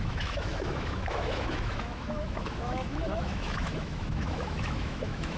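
Muddy shallow water sloshing and splashing as a person wades and gropes with his hands in it, under a steady wind rumble on the microphone. Faint voices in the background.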